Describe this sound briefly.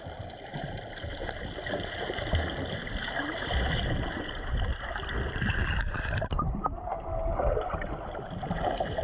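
Muffled underwater water noise picked up by a submerged action camera, with gurgling and a steady hum throughout.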